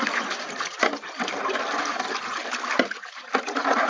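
Hands churning and sloshing thick borhani, a spiced sour-yogurt drink, in a large aluminium pot, with a few sharp splashes about a second in and again after three seconds. The batch is being mixed by hand.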